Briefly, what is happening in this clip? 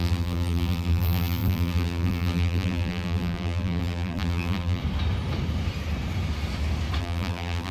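Freight train of tank cars and covered hopper cars rolling past on the near track: a steady rumble of steel wheels on rails.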